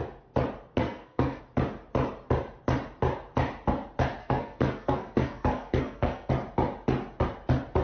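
A steady run of sharp thumps, each ringing briefly. They begin just after the start at about two and a half a second and speed up slightly.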